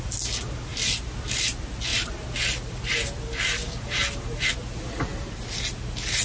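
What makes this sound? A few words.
safety razor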